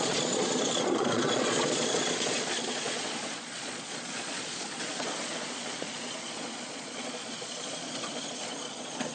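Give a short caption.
Electric motor and gear drivetrain of an Axial SCX10 RC scale crawler whining steadily as it drives, over a rough rolling noise.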